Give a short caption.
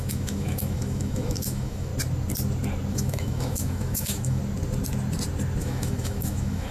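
Scattered small plastic clicks and taps as a ballpoint pen is handled and its parts fitted together, irregular and sharp.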